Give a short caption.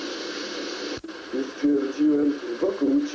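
A voice speaking through thin, tinny, hissy audio over steady tape hiss.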